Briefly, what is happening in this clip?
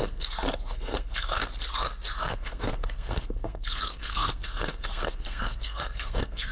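Hard moulded ice pieces being bitten and chewed close to a clip-on microphone: a dense, continuous stream of crisp crunches and cracks.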